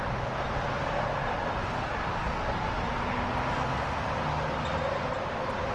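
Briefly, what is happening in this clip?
Heavy diesel trucks and traffic rolling past at low speed: a steady engine rumble over road noise.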